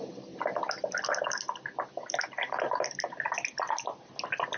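Brown gravy poured in a thin stream into a ceramic gravy boat, splashing and plopping irregularly, several pops a second.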